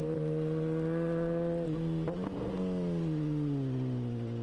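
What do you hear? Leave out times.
Kawasaki Ninja H2's supercharged inline-four engine, loud from on board, revving up and easing off several times as the bike is ridden.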